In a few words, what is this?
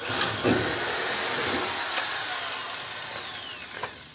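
power tool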